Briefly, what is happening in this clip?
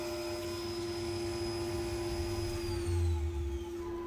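Skyfire SVM-2 CNC mill's spindle coming up to speed with a steady high whine as it machines an aluminium block under flood coolant spray.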